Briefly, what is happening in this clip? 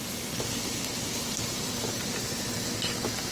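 Asparagus sizzling steadily in a hot skillet, with a few light clicks of a spoon against a small bowl as a breadcrumb-and-parmesan crumble is sprinkled on.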